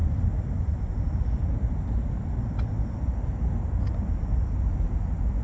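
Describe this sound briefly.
Night-time outdoor ambience: crickets chirring steadily in a high register over a steady low rumble.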